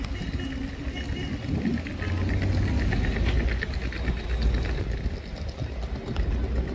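Outdoor ambience: a steady low rumble, typical of wind on a phone microphone and distant traffic, with faint voices in the background. A woman begins speaking near the end.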